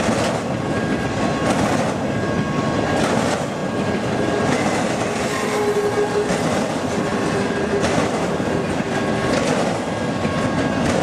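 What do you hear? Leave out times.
Double-stack container freight train rolling steadily past, its wheels clicking over the rail joints.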